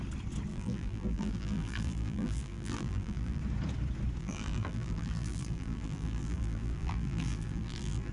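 Small boat being poled through floating logs: a wooden pole and the hull knock and scrape against timber in scattered short knocks over a low steady rumble.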